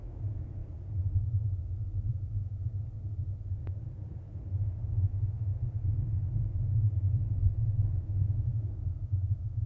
Stalos, Crete, in a concrete tube - hydrophone in a sand
hydrophone buried in the sand at the concrete tube